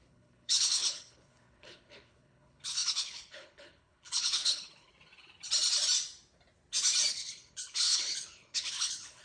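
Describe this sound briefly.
Monkey calls.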